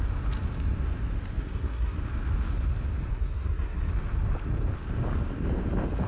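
Wind buffeting the camera's microphone while riding an electric unicycle along a road: a loud, steady low rumble.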